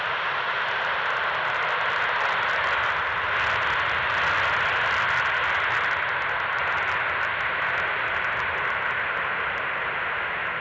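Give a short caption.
Lockheed L-1011 TriStar's three Rolls-Royce RB211 turbofans running loud as the airliner rolls down the runway: a steady jet roar with crackle.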